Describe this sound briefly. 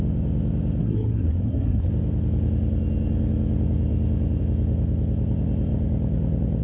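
BMW E39 M5's 4.9-litre V8 idling steadily through a custom exhaust with quad tailpipes, a deep, even burble.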